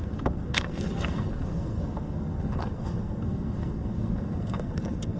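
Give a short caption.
Water splashing and lapping against the hull of a Hobie Outback fishing kayak on the sea: a handful of short, scattered splashes over a steady low rumble.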